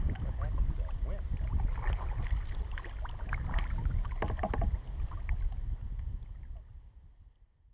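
Kayak paddle strokes splashing in choppy lake water, with wind rumbling on the microphone. The sound fades out near the end.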